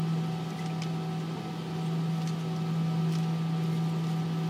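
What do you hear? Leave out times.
Airbus A319 cabin noise during taxi: the jet engines at idle give a steady low drone that slowly wavers in strength, over a hiss of air, with a few faint ticks.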